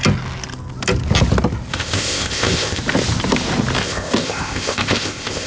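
Handling noise on a kayak as a just-landed bass is swung in and gripped by the lip: irregular knocks, clicks and rustles of hands, fish and gear close to the microphone, over a faint steady low hum.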